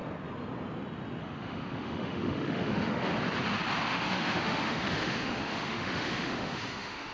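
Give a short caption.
Boeing C-17 Globemaster III's four turbofan jet engines running on a dirt runway, a rushing jet noise.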